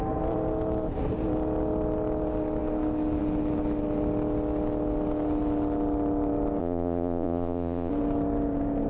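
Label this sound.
motorcycle engine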